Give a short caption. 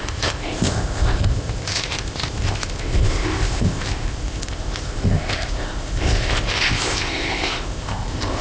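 Plastic window tint film being handled on a wet car window: faint, irregular crinkling and rustling with scattered small clicks.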